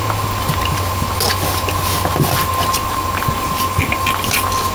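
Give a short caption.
Irregular small clicks and scratches of five-week-old Black and Tan Griffon puppies' claws and paws scrabbling as they play, over a faint steady whine.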